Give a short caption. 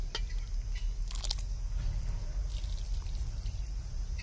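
Steel spoon and ladle clinking sharply against steel plates and vessels while rice is served and chicken rasam is ladled and poured over it, with a steady low rumble underneath.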